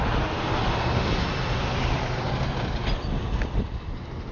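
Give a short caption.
Heavy semi trucks passing close by on the highway: a steady low rumble of engines and tyres.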